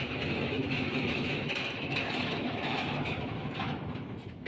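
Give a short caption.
Large sheet-metal gate being pulled open by hand.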